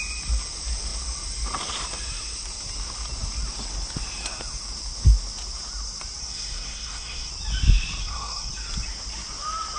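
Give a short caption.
Male lesser birds of paradise calling during their lek display: a couple of single calls.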